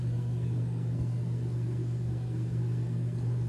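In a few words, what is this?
motor hum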